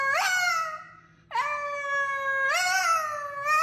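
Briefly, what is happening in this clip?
Boston terrier howling.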